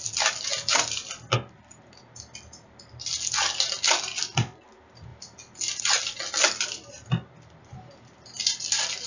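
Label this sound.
card pack wrapper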